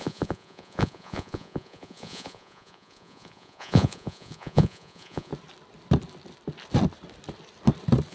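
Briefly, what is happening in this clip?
Hand scissors snipping and crunching through wax honeycomb: irregular clusters of short clicks and taps, with a brief lull part-way through.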